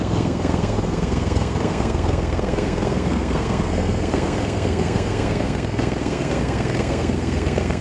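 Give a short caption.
MV-22 Osprey tiltrotors hovering in helicopter mode.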